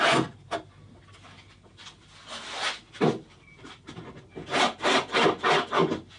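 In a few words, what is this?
drill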